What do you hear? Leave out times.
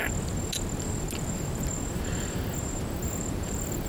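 A steady, high-pitched insect trill in the grassland, with a few short faint clicks and rustles now and then.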